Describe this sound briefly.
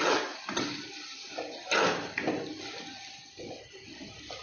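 Metal spoon stirring a wet, watered-down radish-and-tomato mixture in a kadai.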